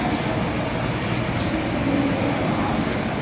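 Steady rumbling background noise of a large indoor shopping mall hall, with faint distant voices now and then.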